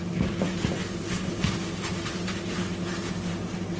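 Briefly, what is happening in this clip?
A steady low hum, with a few faint clicks and knocks.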